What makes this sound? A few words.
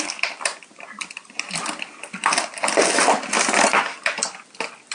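plastic packet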